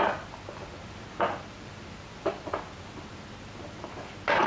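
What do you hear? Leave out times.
Wooden Dog Twister treat puzzle being worked by a dog: scattered short knocks and scrapes as its pieces are pushed and turned.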